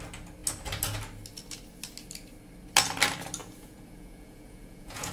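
Pencils clicking and clattering against one another and the table as a handful is set down, in three short clatters.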